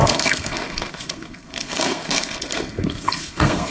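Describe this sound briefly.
Kitchen food-prep handling: a chef's knife knocking and scraping on a wooden cutting board and hands gathering shredded cheese, in a run of irregular clicks and knocks.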